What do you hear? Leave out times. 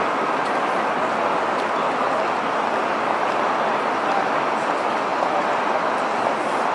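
Steady city street ambience: a continuous, even wash of traffic noise.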